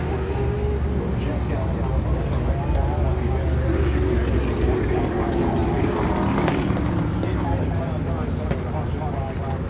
Stafford Speedway - Open Modified Feature
The sound of 23 Open Modifieds at Stafford Speedway in their 81 lap feature race